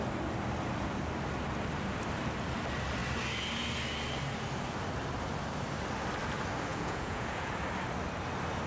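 Road traffic driving across the railroad crossing: cars and pickup trucks passing close by, a steady noise of engines and tyres on pavement, with a brief faint high tone about three and a half seconds in.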